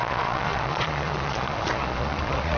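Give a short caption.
Amtrak Pacific Surfliner train pulling away, a steady low diesel drone from its F59PHI locomotive with a few sharp clicks.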